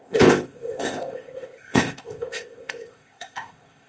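Scattered light clicks and taps, about seven in four seconds, as printed circuit boards are handled in a CNC controller's metal card rack, over a faint steady hum.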